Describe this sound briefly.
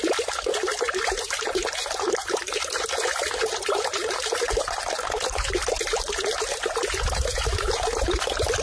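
Water falling steadily from a spout into a stone water basin (sugwak) and splashing on the pool's surface.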